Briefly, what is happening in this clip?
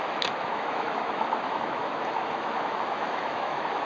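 Steady rush of running water.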